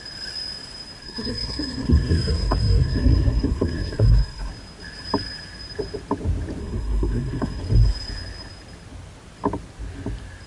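Kayak handling noise as an angler fights a hooked fish on rod and reel: low rumbling and knocks of the hull and gear with water against the hull, and irregular sharp clicks. A faint steady high-pitched whine runs underneath.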